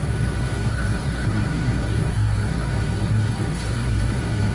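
Quick 861DW 1000 W hot air rework station blowing steadily onto the chip, a continuous rushing of air with a low hum, while the solder under the QFN chip reflows. A faint click near the end.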